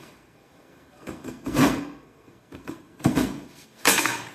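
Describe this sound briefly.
Cardboard delivery box being opened and rummaged through: a few separate knocks and rustles of cardboard flaps and packaging.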